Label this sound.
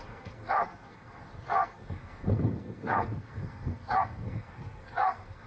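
dog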